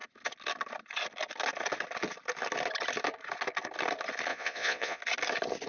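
A knife cutting through plastic stretch wrap on a cardboard package, with continuous crackling and rustling of plastic and cardboard as the wrapping is opened.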